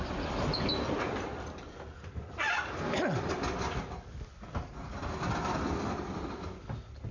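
Large sliding chalkboard panels being pushed along their tracks in a frame: a long rolling, rumbling noise, with a knock about two and a half seconds in.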